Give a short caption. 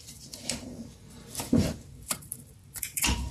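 Hand tools and fittings clicking, clinking and knocking against metal while the brake line holder and the brake wear and ABS sensor cables are undone from a car's front strut: a few separate knocks.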